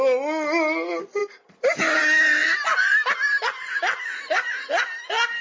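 A person laughing hard: a long wavering laugh, then after a short break a run of quick rising bursts of laughter, about three a second.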